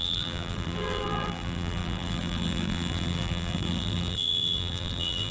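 Road traffic rumbling steadily, cut by about four short vehicle horn toots: one at the start, a lower-pitched one about a second in, a loud high one about four and a half seconds in and a brief one just after five seconds.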